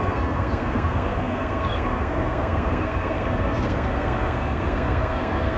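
De Havilland Canada Dash 8-400's twin Pratt & Whitney PW150A turboprops and propellers during landing: a steady low rumble with a few faint steady tones over it.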